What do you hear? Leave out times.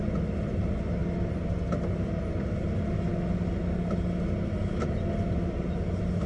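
Caterpillar 623K elevating scraper running at a loud, steady engine drone, heard up close from on the machine, with occasional clicks and rattles.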